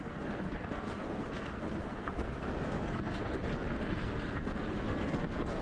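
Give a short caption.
Wind rushing over the microphone and tyres rolling on a dirt trail as an e-bike rides downhill, with small rattles and knocks throughout.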